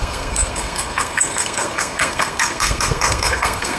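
Metal spoon beating raw eggs in a glass bowl: a rapid run of light clicks as the spoon strikes the glass, faint at first and then about five a second from about a second in.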